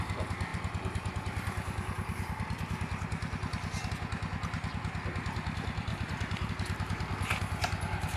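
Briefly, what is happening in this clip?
An engine running steadily with an even, rapid thudding beat, as at idle.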